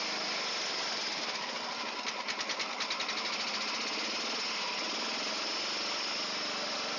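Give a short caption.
1979 Roper 8 hp lawn tractor's engine running steadily as the tractor drives through snow.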